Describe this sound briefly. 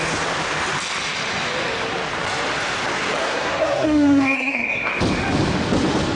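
Ice hockey game in a rink: steady noise of skates on ice and sticks.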